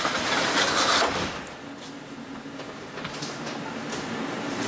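The door between the step van's cab and its kitchen being opened, a burst of noise lasting about a second. It is followed by a steady low machine hum.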